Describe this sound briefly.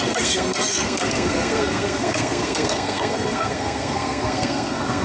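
A metal spoon scraping and tapping a steel pan as egg-and-gravy omelette mixture is scooped out onto a plate.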